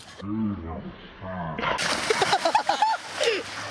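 Young men's voices: a low voice near the start, then loud shouting and yelling from about two seconds in over a rush of water as someone goes into a swimming pool.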